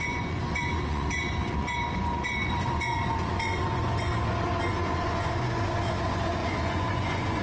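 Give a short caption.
A train passing close by, its cars rolling past in a steady rumble with clickety-clack.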